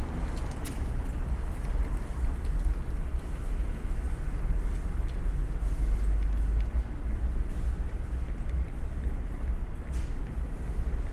Südbrücke railway bridge, Köln Poll - stairway ambience, passers-by
Köln Südbrück railway bridge, stairway ambience, joggers, bikers and passers-by
(Sony PCM D50, DPA4060)
Cologne, Germany, 13 August 2013